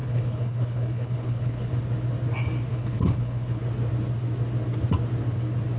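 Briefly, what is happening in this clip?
Steady low hum in a small room, with two sharp clicks of pliers against the chainsaw's plastic housing.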